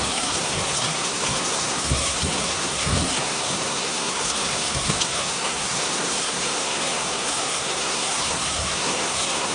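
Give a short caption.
Heavy rain falling steadily on a lake, an even hiss.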